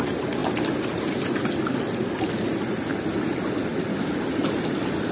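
Shallow stream water running and trickling steadily over stones.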